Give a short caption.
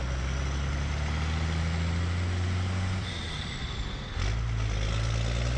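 Pickup truck engine droning steadily at road speed, picked up close by a hood-mounted camera.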